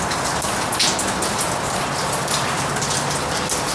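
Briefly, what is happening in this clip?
Steady rain falling, with scattered sharp taps of single drops, some much louder than the rest, at irregular intervals.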